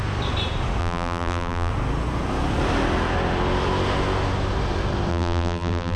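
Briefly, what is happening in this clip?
Motorbike engine running under way, its note rising and falling in several stretches as the throttle changes, over a steady low rumble of wind buffeting the on-board camera's microphone.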